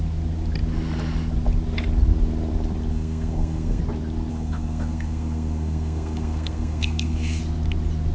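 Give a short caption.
A boat motor running steadily with a low, even hum.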